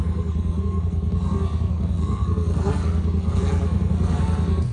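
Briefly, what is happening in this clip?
Side-by-side UTV engine running with a deep steady drone, its pitch wavering up and down with throttle changes.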